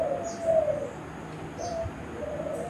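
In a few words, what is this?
bird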